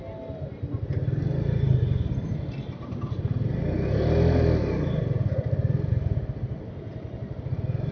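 Small single-cylinder motorcycle engine (TVS Metro Plus commuter bike) running as it rides slowly through town traffic, its note swelling louder through the middle.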